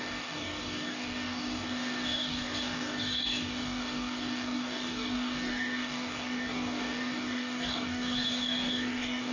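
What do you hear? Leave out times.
CNC wood router running with a steady hum and whine from its spindle.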